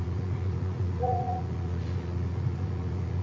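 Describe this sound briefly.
Steady low hum of background noise.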